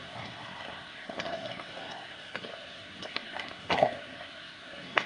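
A metal spatula scraping and tapping against a stainless steel pot while stirring thick, reduced tomato ketchup: soft irregular scrapes and clicks, with two sharper taps about three and a half and four and a half seconds in.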